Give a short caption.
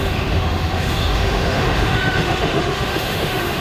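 BNSF intermodal freight train's container cars rolling past close by: steady rumble of wheels on rail with thin wheel squeals.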